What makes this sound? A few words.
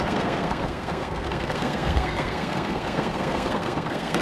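rain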